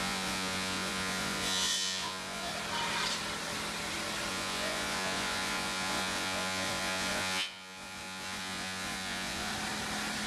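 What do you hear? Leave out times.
PVC pipe extrusion line running: a steady mechanical drone from its motors and drives, with a constant hum.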